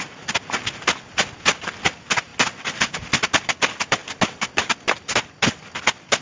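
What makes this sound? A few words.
machete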